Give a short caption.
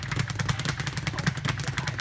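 A Title Boxing speed bag on a Balazs platform with a ball-hook swivel, punched in a fast, unbroken rhythm. It makes a steady, rapid rattle of strikes and rebounds.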